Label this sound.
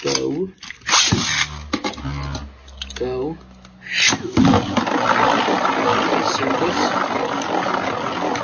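spinning top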